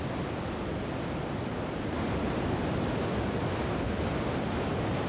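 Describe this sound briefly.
Flood-swollen Winooski River rushing over rapids: a steady, dense rush of churning muddy water.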